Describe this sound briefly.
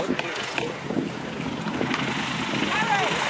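Light high-wing aircraft landing on a grass strip.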